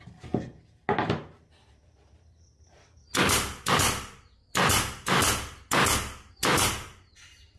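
Pneumatic nail gun firing six times in quick succession, each shot a sharp bang that trails off quickly as fasteners are driven into plywood. A few lighter knocks of the plywood being set down on the bench come first.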